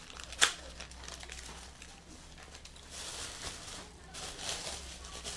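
Paper food wrapping and a thin plastic bag crinkling as they are handled, with one sharp click about half a second in.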